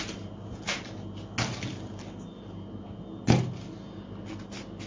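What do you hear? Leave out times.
Foil cookie wrappers crinkling and tearing as they are peeled open by hand.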